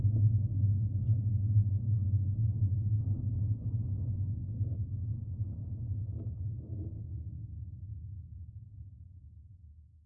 Florac, France - Antenna drones
This is a very big antenna, supported by cables. This is the invisible drone sounds of the wind, recorded with contact microphones.
Used : Audiatalia contact miscrophones used mono on a cable.